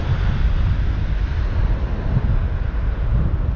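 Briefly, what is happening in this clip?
Wind buffeting the microphone of a GoPro action camera on a moving bicycle.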